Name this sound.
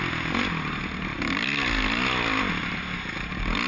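dirt bike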